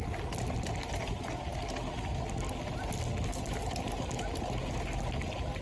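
Wind buffeting the microphone of a moving bicycle, with a steady low rumble, and bike tyres rolling over a dry, leaf-covered dirt trail, giving many short clicks and crunches.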